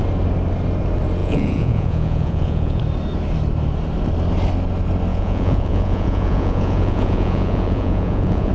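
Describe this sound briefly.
Motorcycle riding at steady road speed: a continuous engine drone under heavy wind rumble on the bike-mounted camera's microphone.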